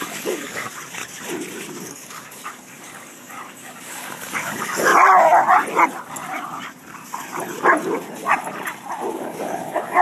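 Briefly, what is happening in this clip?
Dogs barking as they play.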